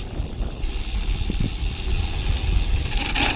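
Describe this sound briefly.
Wind rushing over the microphone with tyre rumble from a road bike descending, growing louder as speed builds.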